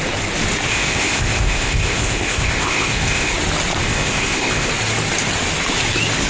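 Steady rain, an even hiss, with a few short high chirps near the end.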